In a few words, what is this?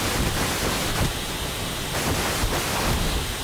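static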